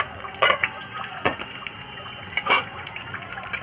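Aluminium cookware clattering as a lid, pot and spatula are handled: about five sharp metallic clinks and knocks spread over a few seconds.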